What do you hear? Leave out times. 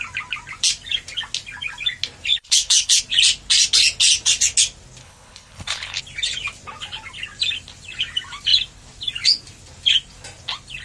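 Pet budgerigars chattering and warbling.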